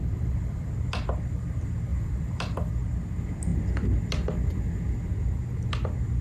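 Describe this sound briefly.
Push buttons on a hotel bedside control panel clicking as they are pressed, about a dozen sharp clicks at irregular intervals, over a low steady room hum.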